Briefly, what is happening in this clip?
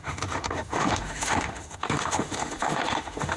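Irregular clunks, clicks and scrapes of hard parts being handled: the plastic battery tray being unclipped from its cables and lifted out of the engine bay.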